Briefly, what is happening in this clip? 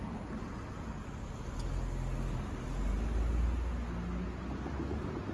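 Street traffic.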